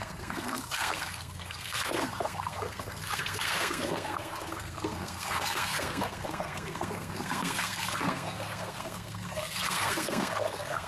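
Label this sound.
water pouring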